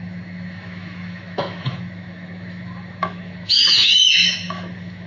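A brief loud, high-pitched chirping call about four seconds in, over a steady low hum. A few light knocks of a wooden spatula against the pan come as the sauce is stirred.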